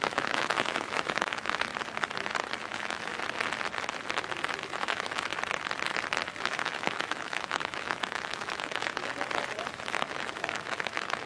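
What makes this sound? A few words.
rain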